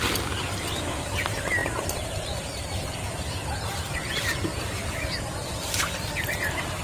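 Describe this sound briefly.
Outdoor ambience beside a small canal: light water sloshing and trickling, with scattered small clicks and faint chirps throughout.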